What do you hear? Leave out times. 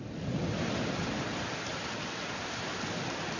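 Heavy rain falling steadily through a thunderstorm.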